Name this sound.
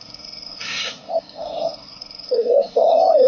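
dove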